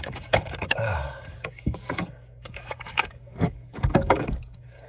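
Crackling and clicking of a plastic blister pack and card being torn open to free a Hot Wheels die-cast car, in irregular sharp bursts.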